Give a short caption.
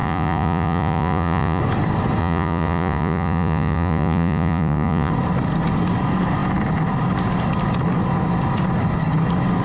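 Hobby stock dirt-track race car's engine running hard under racing load, heard from inside the cockpit, loud and steady with little change in pitch.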